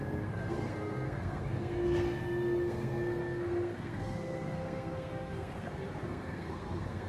saarbrücken's soho. recorded after midnight, oct 18th, 2008.